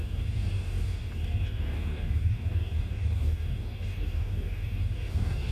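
Steady low rumble of a Chinese overnight sleeper train running, heard from inside the soft-sleeper compartment.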